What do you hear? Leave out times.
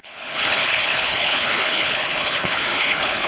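Steady rush of a flowing stream over rocks.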